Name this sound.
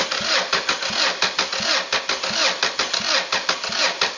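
engine starter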